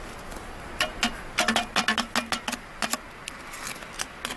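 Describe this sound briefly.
A metal kettle being handled: a quick run of light clinks and clicks.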